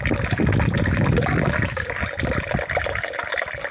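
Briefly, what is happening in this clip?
Steady sound of running water, with a few brief low rumbles.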